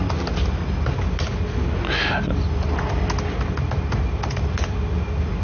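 Typing on a laptop keyboard: irregular light key clicks, over a steady low hum.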